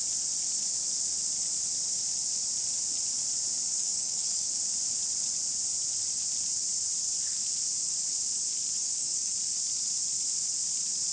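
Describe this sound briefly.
A steady, high-pitched insect chorus, shrill and unchanging, with a few faint ticks.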